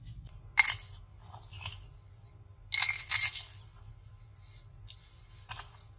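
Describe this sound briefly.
Knife chopping food on a cutting board: a few scattered cuts.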